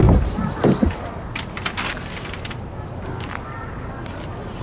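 A heavy thump, then two sharper knocks about a second in, followed by a few light clicks and a brief rustle, with faint bird chirps in the background.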